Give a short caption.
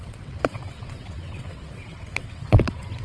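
Steady rain falling on a creek, with irregular sharp taps of drops landing close to the microphone over a low steady rumble.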